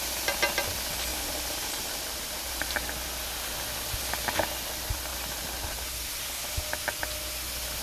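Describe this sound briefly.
Steady hiss of a high-power gas wok burner, with a metal utensil scraping and knocking inside a carbon-steel wok as it is rinsed with water over the flame. The hot wok sizzles and steams.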